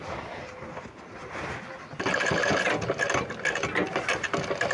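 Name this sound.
sewing machine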